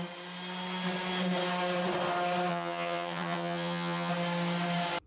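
Electric random orbital sander running steadily against the fiberglass-skinned edges of a cored boat frame, rounding them over. It cuts off abruptly near the end.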